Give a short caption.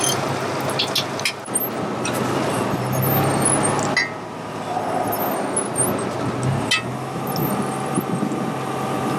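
A truck-mounted crane's engine runs steadily with a hydraulic whine that shifts in pitch, while it lifts a small yacht on slings.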